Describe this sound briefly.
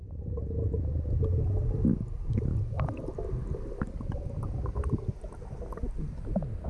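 Muffled underwater sound with the camera submerged: a low, gurgling rumble of water and bubbles with scattered clicks.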